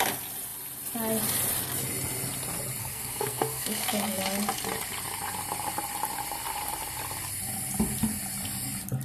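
Water running from a bathroom sink tap into a small plastic toy baby bottle, a steady rush that stops abruptly near the end.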